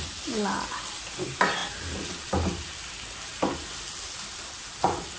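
Chicken frying in a Happy Call double-sided pan, sizzling steadily, while a wooden spatula stirs and knocks against the pan about five times.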